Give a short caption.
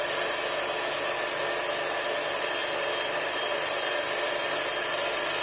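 Electric motor spinning an abrasive disc, running steadily as it grinds cured filler putty off steel guide rails.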